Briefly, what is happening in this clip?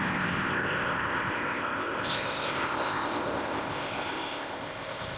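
Belt-driven homemade wooden band saw wheel spinning fast on its shaft and bearings, a steady machine run with a low hum.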